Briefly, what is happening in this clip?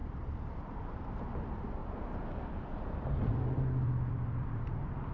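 Road traffic passing.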